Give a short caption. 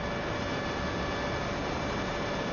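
Electric motor and propeller of a Go Discover FPV airplane running steadily in flight, heard through its onboard camera: a constant whine of several even tones over a steady rushing noise.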